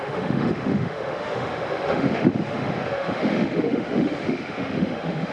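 KiHa 40 diesel railcars running past at a distance, a steady engine and rolling noise, with wind buffeting the microphone.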